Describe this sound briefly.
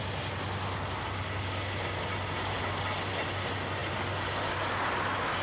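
Freight train of covered hopper wagons rolling past, a steady rumble with wheels clattering over the rails.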